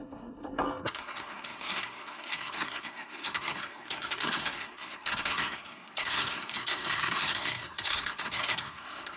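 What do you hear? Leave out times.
Plastic balls rolling and clattering down a Kumikumi Slope plastic marble run, rattling along the chutes and spinning round the funnels with many quick clicks as they knock against the track and each other.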